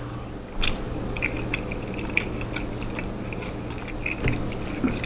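A person chewing a mouthful of juicy chicken, with small wet mouth clicks. There is one sharp click about half a second in.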